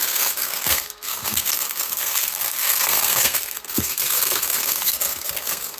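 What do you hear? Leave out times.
Clear plastic bag crinkling and rustling without a break as it is handled: a paper inventory sheet is slid in beside small packets of diamond-painting drills, and the bag is folded and pressed flat.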